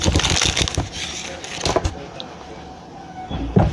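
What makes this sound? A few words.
candy wrapper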